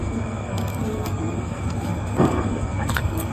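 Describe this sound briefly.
Close-up eating sounds of a person chewing spoonfuls of fried rice: soft chewing with scattered small clicks and mouth smacks.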